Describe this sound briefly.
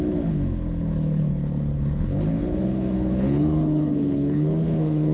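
Side-by-side UTV engine heard from inside the cab, revving up and down as the machine works its way up a steep, loose rock ledge.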